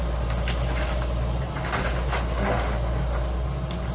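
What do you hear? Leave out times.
John Deere excavator's diesel engine running steadily while its arm tears into a wooden house. Timber and debris crunch and crack in bursts.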